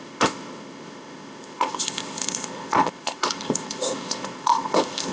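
Irregular sharp clicks and taps of a plastic loom hook and rubber bands against the plastic pegs of a rubber-band loom, about eight in all, the loudest about three seconds in.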